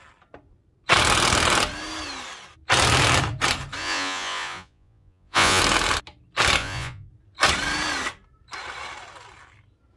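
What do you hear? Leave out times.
Cordless impact wrench backing out flywheel bolts from the crankshaft flange of a 1948 Ford F5 engine. It comes in about eight short bursts with pauses between them, and several bursts trail off in a falling whine as the tool spins down.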